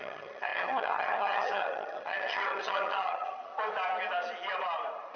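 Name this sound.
voices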